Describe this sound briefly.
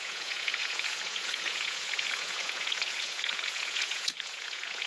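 Food sizzling and frying in a hot pan over a campfire stove, a steady hiss dotted with small crackles and a few sharp pops.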